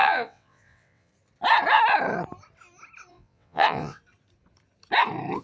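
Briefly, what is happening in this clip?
A young dog barking at its own reflection in a mirror: five drawn-out barks.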